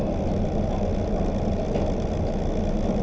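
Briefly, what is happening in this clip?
Volvo 8900LE three-axle city bus driving, a steady low rumble of engine and road noise with several sharp knocks and rattles.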